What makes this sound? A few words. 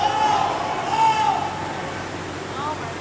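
shout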